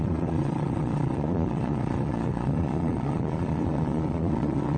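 Motorcycle engine running steadily while riding at an even speed, with a rough low rumble beneath it.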